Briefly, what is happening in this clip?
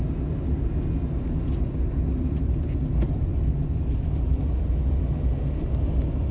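Steady low rumble of a car driving at road speed, with engine and tyre noise heard from inside the cabin.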